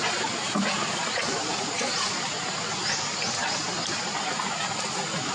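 Outdoor ambience: a steady hiss with scattered soft clicks and rustles, and a few brief high rising chirps about halfway through.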